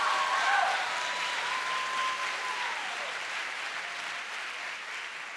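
Audience applauding, loudest at first and fading gradually away.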